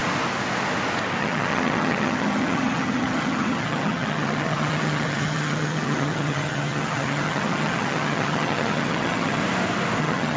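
BTS Skytrain electric train pulling into an elevated platform and slowing to a stop, its low motor hum falling in pitch over a few seconds, over a steady rush of wheel and road traffic noise.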